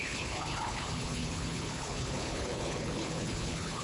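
Rain pouring down steadily on palm leaves, lawn and pavement, an even hiss.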